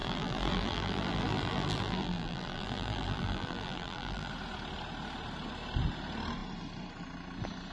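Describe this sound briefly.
Kubota M6040SU tractor's diesel engine running under load as its front blade pushes mud, with the engine note rising and falling several times.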